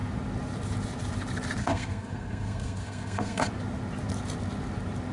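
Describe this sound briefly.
Knife slicing through a cooked turkey breast on a plastic cutting board, the blade knocking the board in four short sharp clicks.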